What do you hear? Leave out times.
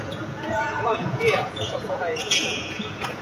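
Voices chattering in a large indoor sports hall, with several sharp smacks from badminton play.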